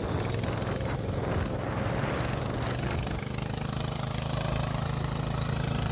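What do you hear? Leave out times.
Small engine of a motorized kicksled running under way, driving the rear wheel through a chain.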